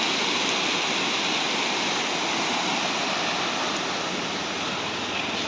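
Steady rush of a fast-flowing river running over rocky rapids.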